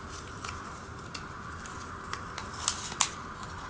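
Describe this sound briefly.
Origami paper being folded and creased by hand: scattered short crackles and rustles of the paper, a few louder ones now and then, over a steady background hiss.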